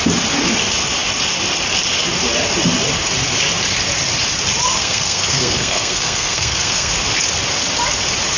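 Heavy rain falling steadily on standing water over a paved lane, an even hiss.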